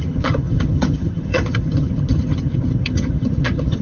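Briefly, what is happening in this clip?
Knife chopping on a cutting board: irregular sharp taps.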